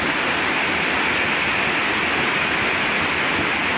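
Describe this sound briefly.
Steady rain falling.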